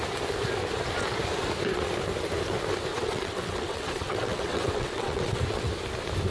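Wind buffeting an outdoor microphone: a steady rushing noise over an uneven low rumble, with a single sharp click about one and a half seconds in.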